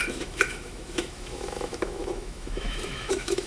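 Scattered small clicks and rubbing of plastic as a Molex power connector is worked back and forth to pull it off an optical drive.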